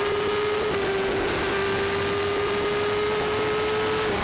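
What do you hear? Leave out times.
Racing motorcycle's engine at high revs, heard from an onboard camera over wind rush.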